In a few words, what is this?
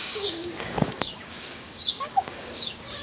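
bird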